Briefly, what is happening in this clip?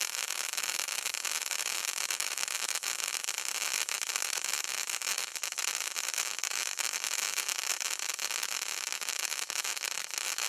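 Bright Star BS5602 Ice Fountain firework burning, a steady hiss of spraying sparks with a dense fine crackle through it.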